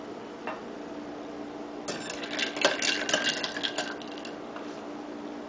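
A metal table knife clattering and clinking against a hard countertop and glassware in a quick flurry of clicks lasting about two seconds, over a steady low hum.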